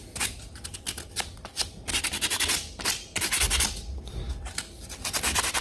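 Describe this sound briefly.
Fine sandpaper rubbed by hand over the edges of a small wooden piece to take off splinters, in runs of quick back-and-forth strokes with short pauses between.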